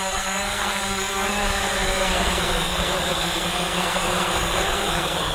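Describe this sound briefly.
Hubsan Zino quadcopter's propellers whining steadily as it descends and sets down on a landing pad, with a rushing noise growing as it settles.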